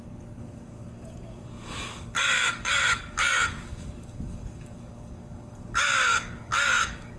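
Crows cawing: harsh calls, a faint one and then three in quick succession about two and a half seconds in, and two more about six seconds in.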